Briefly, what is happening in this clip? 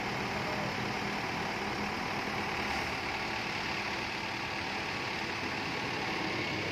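Utility truck's engine running steadily while it drives the hydraulics of the boom truck's outrigger jacks.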